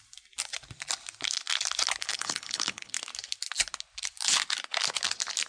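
Foil hockey card pack wrapper crinkling and being torn open by hand, a dense run of crackles starting about half a second in, loudest near the middle.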